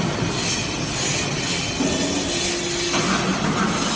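TCM Baler vertical hydraulic briquetting press for cast-iron chips running: a steady mechanical noise over a low hum. The pitch of the hum steps up about halfway through and changes again about three seconds in.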